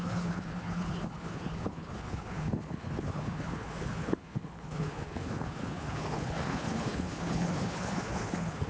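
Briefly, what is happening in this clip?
Steady road traffic noise from passing cars.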